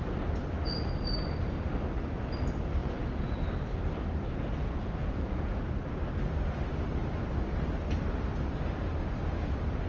neoscenes: Melbourne Central, Track 1
Melbourne VIC, Australia, 30 May 2011